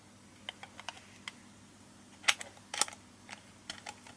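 Plastic pieces of a Raspberry Pi official case clicking and tapping as they are handled and snapped together, with two louder sharp clicks about halfway through.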